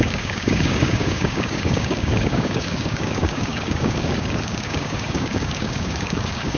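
Radio-controlled rock crawler splashing through a shallow, rocky creek over the rush of the stream, under a heavy low rumble of wind on the microphone. The rumble eases toward the end.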